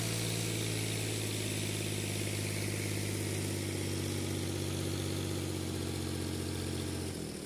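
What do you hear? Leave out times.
Fiat 480 tractor's diesel engine running steadily at full throttle, driving a PTO water pump, with water gushing from the outlet pipe.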